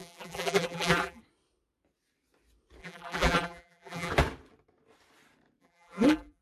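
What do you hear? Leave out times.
Cardboard advent calendars being handled and moved: irregular bursts of rustling, scraping and light knocks of card, broken by two short pauses.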